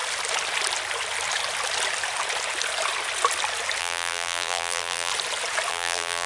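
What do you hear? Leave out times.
A mountain creek flowing: a steady rush of water, flecked throughout with many small splashes and trickles.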